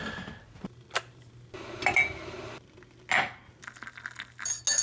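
Tea being made: a spoon and ceramic mug clinking and knocking on a stone counter, with a handful of separate sharp clinks spread through and a quick run of them near the end.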